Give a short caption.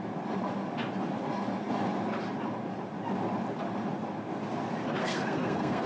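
Running noise heard from inside a JR Kyushu 305 series electric motor car on the move: a continuous rolling rumble with irregular sharp clicks and knocks from the wheels passing over rail joints and track.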